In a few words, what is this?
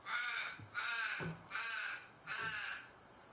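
crow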